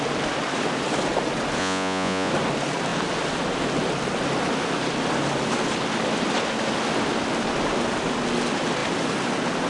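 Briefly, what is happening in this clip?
Choppy sea water rushing and splashing from small boats' wakes and spray, with wind buffeting the microphone and the low, steady drone of outboard motors underneath.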